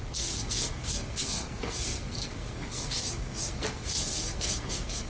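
Wide flat bristle brush stroking back and forth across wet Tyvek, spreading ink: faint repeated swishes, roughly two a second.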